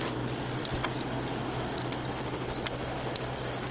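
A rapid, high-pitched trill of evenly spaced chirps, about a dozen a second, getting louder in the second half and stopping just before the end, over a steady low hum.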